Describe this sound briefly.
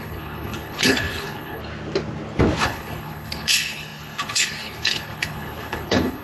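Pliers working small finish nails out of an old wooden window sash.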